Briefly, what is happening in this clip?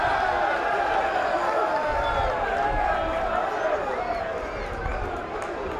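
Voices of spectators and players at a football match: many people shouting and calling at once, overlapping.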